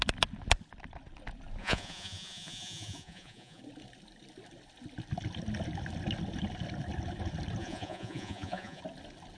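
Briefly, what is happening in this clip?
Scuba diver breathing through a regulator underwater.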